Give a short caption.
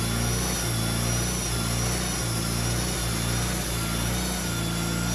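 Wood-Mizer LT40HD portable band sawmill running, its engine humming steadily under load while the band blade cuts through a white oak cant.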